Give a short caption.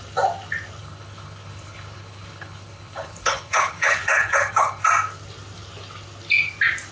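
AquaClear 30 hang-on-back aquarium filter priming, its intake gurgling and slurping in short bursts as it draws air and water, with a faint steady motor hum underneath.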